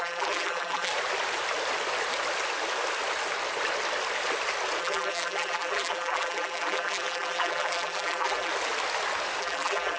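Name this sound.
rapids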